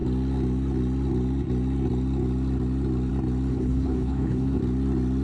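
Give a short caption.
Off-road race buggy's engine idling steadily.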